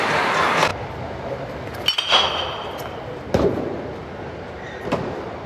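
A metal baseball bat strikes a pitched ball about one and a half seconds in, a sharp ping that rings briefly. A dull knock follows a second and a half later, then a fainter click. Before that, steady hall noise cuts off about half a second in.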